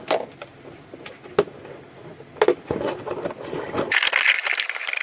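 Scattered light plastic clicks and crinkling, with one sharper click about halfway through and a spell of rustling near the end, as the plastic body shell of a 1:10 RC drift car is fitted back onto its chassis.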